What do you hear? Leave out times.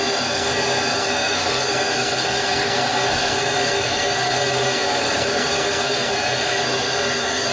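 Toilet tank refilling after a flush: the fill valve hisses steadily as water runs into the tank, with a few faint steady tones in the hiss.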